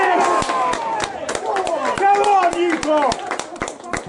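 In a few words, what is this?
crowd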